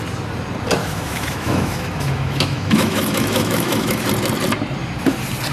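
Atlas AT2284 three-step zigzag industrial sewing machine sewing in short runs, the longest lasting about two seconds past the middle, with a few sharp clicks between runs.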